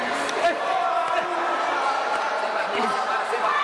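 Spectators shouting in an echoing sports hall during an amateur heavyweight boxing bout, with a few sharp thuds of gloved punches landing.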